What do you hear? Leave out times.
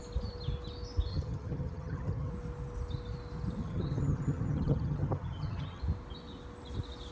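Small birds chirping and singing throughout.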